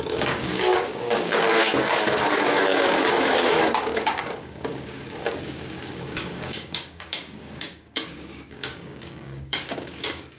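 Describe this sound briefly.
Beyblade spinning tops whirring and grinding on a plastic stadium floor, with many sharp clacks as the tops strike each other and the stadium walls. The grinding comes in stretches that rise and fade.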